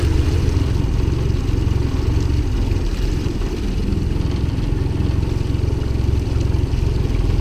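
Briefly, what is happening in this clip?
Outboard motor running steadily, pushing a small wooden boat along at trolling speed.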